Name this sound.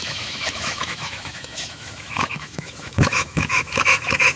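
dog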